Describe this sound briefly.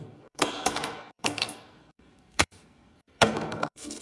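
Plastic AirPods case rubbed back and forth on 220-grit sandpaper, scuffing the glossy case before painting. The scraping comes in several short bursts broken by abrupt cuts.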